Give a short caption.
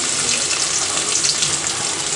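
Freshly added chopped onions sizzling in hot oil in a kadai: a crackling hiss that slowly dies down as the onions cool the oil.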